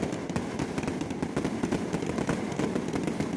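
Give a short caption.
Fireworks display: aerial shells bursting and crackling continuously, with dense popping and sharper bangs throughout, easing briefly before a final loud burst.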